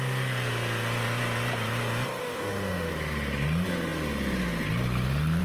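Mini tractor engine revving, held high for about two seconds, then dropping and rising again several times.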